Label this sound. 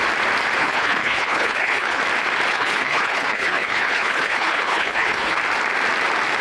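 audience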